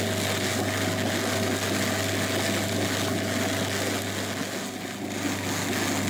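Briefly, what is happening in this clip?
Drum carder running with a steady hum, its toothed drums spinning as wool fibre is fed in and carded.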